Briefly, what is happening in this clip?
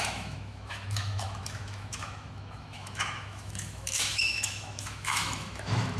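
Giant panda biting, tearing and chewing bamboo shoots: irregular crisp cracks and crunches as the fibrous shoot and its husk split between its teeth, a few much sharper snaps among them. A steady low hum runs underneath.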